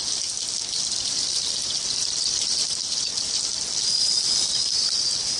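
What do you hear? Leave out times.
Underwater sound picked up by a camera swimming through a kelp forest: a steady high crackling hiss full of fine clicks.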